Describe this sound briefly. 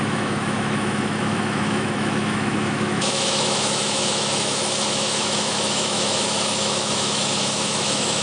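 Peterson 5000H whole-tree chipper running: a steady machine drone made of several low hum tones under a high hiss.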